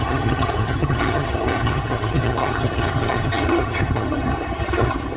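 A room of people getting up from their seats: shuffling feet, chairs shifting and clothing rustling, with scattered irregular knocks and thumps.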